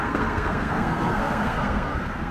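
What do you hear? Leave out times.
Road traffic: cars passing one after another, each swelling and fading.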